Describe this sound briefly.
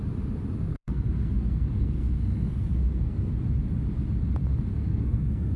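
Steady jet engine and airflow rumble heard inside an airliner cabin during its descent.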